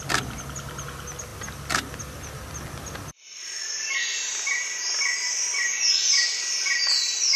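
Forest ambience of insects and birds chirping. A low hum and a few sharp clicks sit under faint, evenly repeated high chirps at first. After a sudden cut about three seconds in, louder regular chirping and trilling runs until shortly before the end.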